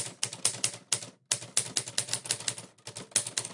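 Scattered hand-clapping: a quick, irregular run of sharp claps that breaks off briefly about a second in.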